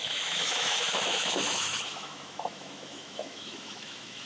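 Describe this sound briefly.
Pickup truck driving past on a dry dirt road.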